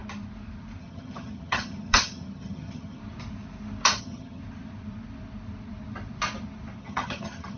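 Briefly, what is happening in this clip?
Scattered clicks and knocks of objects being handled, a few of them sharp and loud.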